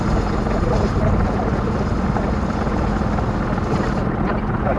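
A sailboat's inboard engine running steadily under way, a constant hum with a low rumble.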